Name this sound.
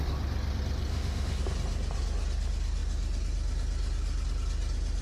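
truck engine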